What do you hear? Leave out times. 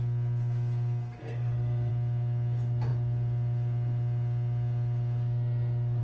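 Steady, loud electrical hum of two 150 kVA transformers: a low drone with a ladder of evenly spaced higher overtones. A few short clicks sound over it.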